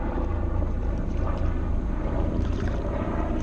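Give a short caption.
Helicopter flying over, a steady low drone of engine and rotor that swells slightly.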